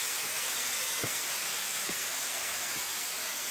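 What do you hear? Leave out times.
Canyon waterfall pouring steadily into a rock pool: an even hiss of falling water, with a few faint low knocks scattered through it.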